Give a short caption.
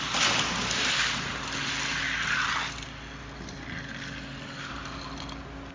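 Die-cast toy cars rolling down a plastic gravity race track, heat after heat.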